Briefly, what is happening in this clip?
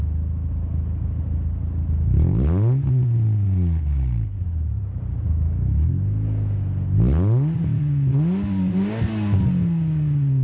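A Fiat Siena 1.6's four-cylinder petrol engine idling, heard right at the exhaust tailpipe. It is blipped again and again, each rev rising sharply and sliding back down to idle.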